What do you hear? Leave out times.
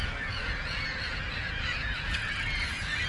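A large flock of waterbirds calling continuously, many short overlapping calls.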